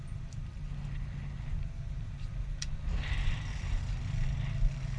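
Sportfishing boat's engine running steadily, a low drone, with a hiss of wind and water coming up about three seconds in and a single sharp click just before it.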